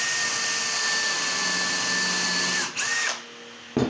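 Makita cordless drill spinning a countersink bit into the drawer's corner joint, a steady high motor whine. It winds down nearly 3 s in, runs again in a short burst, then stops; a single sharp knock comes near the end.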